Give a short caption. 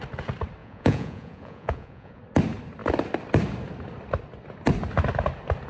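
Display fireworks.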